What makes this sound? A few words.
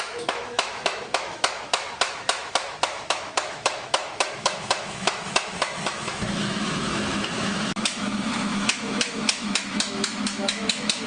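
hammer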